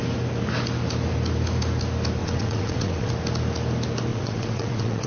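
Paperback book pages flicking off a thumb as the book is riffled through: a run of faint, quick ticks starting a little under a second in, over a low steady hum.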